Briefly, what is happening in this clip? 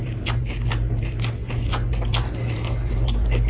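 Close-miked chewing of rice and braised beef ribs eaten by hand.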